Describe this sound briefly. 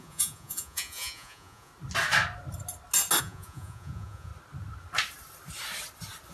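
Scattered light clicks, knocks and rubbing from handling.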